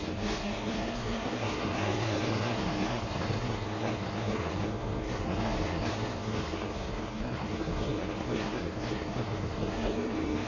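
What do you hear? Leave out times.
A red-and-cream historic tram running along street track, heard from inside the car: a steady rolling rumble with the wheels clicking over rail joints and a faint low steady tone.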